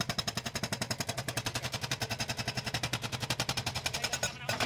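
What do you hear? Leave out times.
Hydraulic breaker (rock hammer) on an excavator pounding a concrete road surface.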